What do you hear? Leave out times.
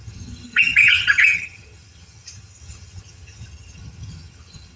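A bulbul singing.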